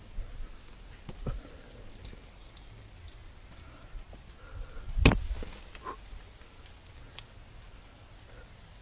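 Sparse clicks and rustles of a climber's hands and gear on the rock face, with small clinks of a quickdraw carabiner, and one sharp knock about five seconds in.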